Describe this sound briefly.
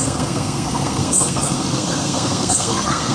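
Small woodland songbirds giving short, high chip call notes, scattered irregularly.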